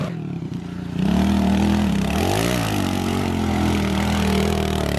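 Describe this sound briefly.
Small dirt bike engine revving up and down, its pitch rising and falling with the throttle.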